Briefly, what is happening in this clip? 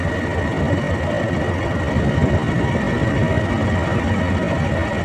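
Motor scooter engine running at a steady cruising speed with road noise while riding, holding an even level with no change in pace.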